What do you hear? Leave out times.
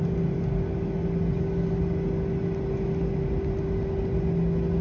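Cabin noise of a Boeing 737-800 heard from a seat over the wing, its CFM56-7B engines at low taxi power: a steady hum with two low tones held level, no spool-up.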